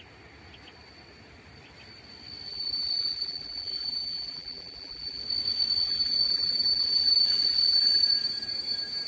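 Steel train wheels squealing on the rails of an approaching train: a steady high-pitched squeal that swells over several seconds, then cuts off shortly before the end.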